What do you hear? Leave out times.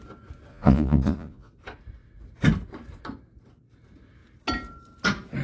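Metal hand tools clanking and knocking against the truck's front suspension as the control-arm bolt is worked: about seven irregular clanks, two of them ringing briefly.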